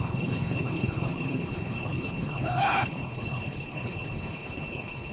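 Outdoor ambience of a steady high-pitched whine made of a few held tones over a low rumble, broken about two and a half seconds in by one short pitched animal call, under half a second long and the loudest sound. A faint falling squeak follows near the end.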